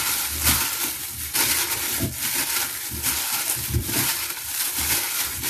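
Hand in a thin plastic glove tossing seasoned cucumber spears in a glass bowl: the glove crinkles and the wet cucumber pieces shift and knock against the glass in irregular strokes.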